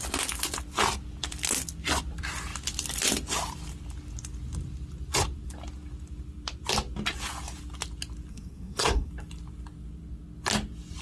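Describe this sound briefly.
Thick cloud cream slime with clay mixed in, squeezed and pressed by hand, giving sharp crackling pops.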